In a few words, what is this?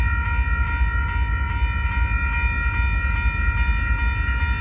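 crossing bell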